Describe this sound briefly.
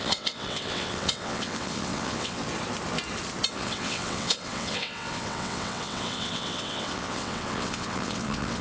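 Long metal spatula scraping and tapping on a large flat iron griddle (tawa) as fried rice cooks on it, with sharp irregular clanks over a steady frying sizzle.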